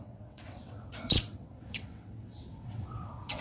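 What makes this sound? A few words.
nuthatch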